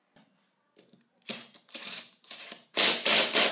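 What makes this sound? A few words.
electric screwdriver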